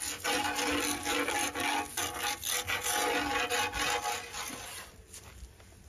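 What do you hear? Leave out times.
Lamb being cut with a knife on a wooden board.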